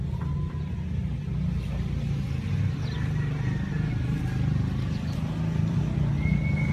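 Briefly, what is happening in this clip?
A motor vehicle engine running steadily, a low rumble that grows slowly louder, with faint bird calls above it.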